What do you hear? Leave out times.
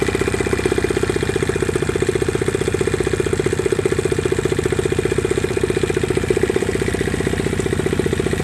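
Evinrude E15RCDE 15 hp short-shaft two-stroke outboard motor running steadily out of the water, with an even rapid firing pulse.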